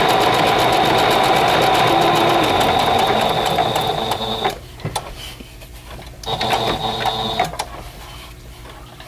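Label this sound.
sewing machine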